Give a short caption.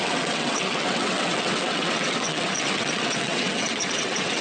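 OO gauge model goods train, hauled by a Bachmann SECR C class locomotive, running past on the layout: a steady whir from the model's electric motor with rapid fine clicking of small wheels over rail joints and pointwork.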